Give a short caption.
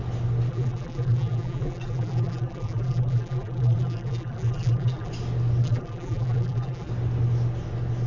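A fillet knife cutting along an unscaled American shad on a plastic cutting board, heard as faint, scattered scratchy clicks of the blade through the scales. Under it runs a steady low hum, the loudest sound.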